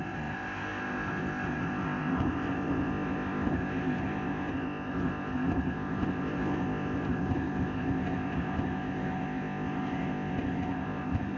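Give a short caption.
Airbus A320 cabin noise from a seat beside the wing during the climb after takeoff: the jet engines' steady loud drone with a low hum and several constant whining tones above it.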